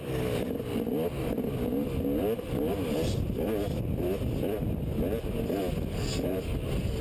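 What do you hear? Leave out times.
Motocross bike engine heard close up from a helmet camera, revving hard and easing off over and over as the rider accelerates and shifts along the dirt track, the pitch rising and falling repeatedly.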